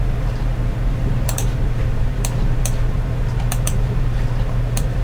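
Computer mouse buttons clicking about seven times, some in quick pairs, over a faint steady low hum.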